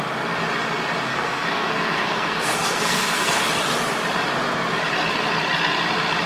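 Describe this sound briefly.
Wheeled forestry harvester's diesel engine running steadily as its hydraulic crane swings.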